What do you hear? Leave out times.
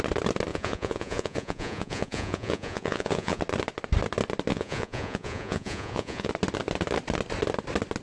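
Daylight fireworks display.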